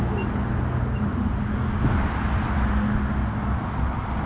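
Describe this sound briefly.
Steady rumble of road traffic, with cars going by on the street alongside.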